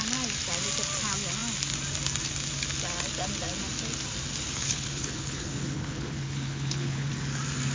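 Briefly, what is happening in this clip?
Food frying and sizzling in a pan, a steady hiss with scattered light clicks.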